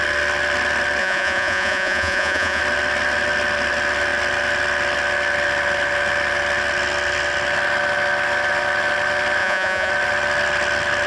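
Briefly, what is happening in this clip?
Paramotor engine and propeller running steadily in flight.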